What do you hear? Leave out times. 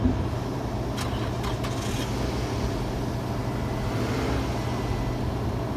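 2010 Scion tC's four-cylinder engine idling steadily, a constant low hum.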